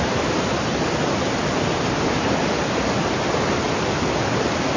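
Steady rush of a mountain stream running over boulders and shallow riffles, an even, unbroken noise.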